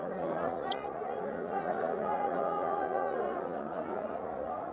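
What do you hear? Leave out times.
Many people talking at once in a large chamber, a steady hubbub of overlapping voices.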